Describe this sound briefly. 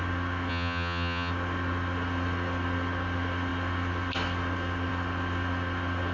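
Steady low electrical hum with a faint buzz above it.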